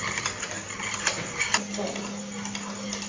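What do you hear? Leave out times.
Wire whisk clicking and scraping against an aluminium saucepan as a milk and cornflour mixture is whisked.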